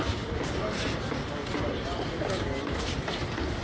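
Footsteps on a paved street, short sharp steps about two to three a second, over a steady low street rumble with voices in the background.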